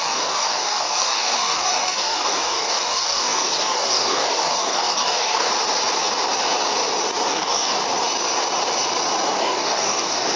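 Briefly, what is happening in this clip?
Jet engines of a Boeing 737-300 freighter (CFM56) running as it rolls past close by on the runway.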